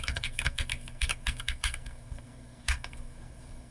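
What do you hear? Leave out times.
Typing on a TKC Portico68 BL mechanical keyboard with Tecsee Eminence linear switches, slightly factory-lubed, and GJ Nautilus Cherry-profile keycaps.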